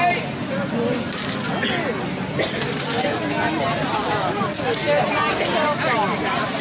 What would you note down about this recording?
Games at a church picnic. Recorded on a Zoom H4n.